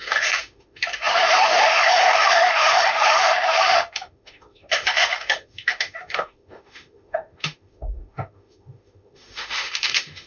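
A coloured pencil being sharpened: about three seconds of continuous grinding, a shorter burst of grinding about five seconds in, then light taps and clicks.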